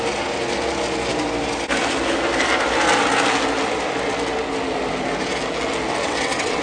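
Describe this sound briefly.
Engines of a field of NASCAR stock cars (V8s) racing past on the oval, a continuous loud buzz. Overlapping engine notes keep sliding down in pitch as car after car goes by.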